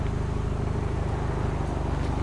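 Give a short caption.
Subaru Impreza WRX STI R205's turbocharged flat-four boxer engine heard at the exhaust: idling steadily.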